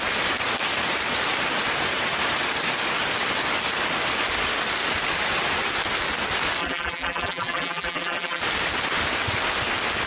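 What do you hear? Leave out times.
Steady rainfall.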